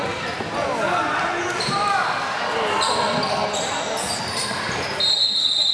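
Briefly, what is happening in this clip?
Youth basketball game in a gym: indistinct shouts and chatter from players and spectators, echoing in the large hall, with a basketball bouncing on the hardwood floor.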